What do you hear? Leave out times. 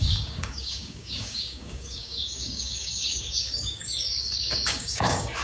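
Birds chirping faintly over a low background hum.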